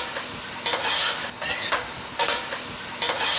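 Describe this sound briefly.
Chopped vegetables frying gently in olive oil in a stainless steel saucepan: a steady sizzle.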